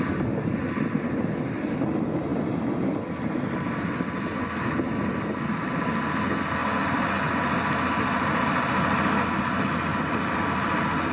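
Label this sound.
tractor engine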